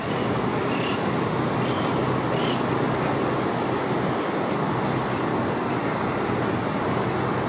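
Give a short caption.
Steady rumble of a river pushboat's engine driving a barge convoy under way.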